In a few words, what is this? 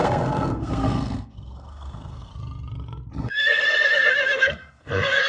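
horse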